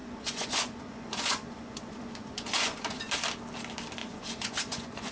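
A metal spoon scraping and clinking against a glass mixing bowl as soft butter is pushed off it onto sugar: irregular light clicks and scrapes.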